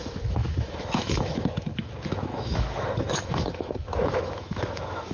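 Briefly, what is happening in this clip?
Rocks knocking and clattering against each other in irregular clacks and thuds as stones are cleared off a rough track.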